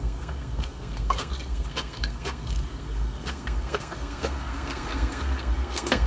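A person chewing a mouthful of a soft bun slider filled with barbecue pulled jackfruit and slaw: faint, irregular small mouth clicks and squelches.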